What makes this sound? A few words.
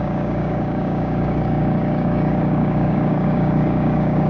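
outboard motor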